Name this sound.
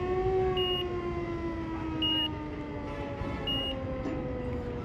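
reversing alarm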